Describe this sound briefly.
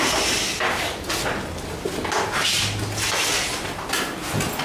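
Chalk scraping on a blackboard in several separate strokes, as lines are ruled along a long ruler held against the board.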